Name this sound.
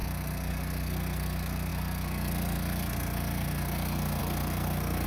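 skid steer engine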